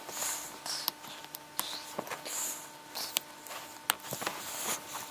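Small handling sounds of a metal mesh watch strap being fitted into the lugs of an Amazfit Bip smartwatch: scattered sharp clicks and short scrapes of metal against the plastic case.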